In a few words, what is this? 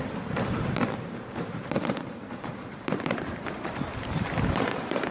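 fireworks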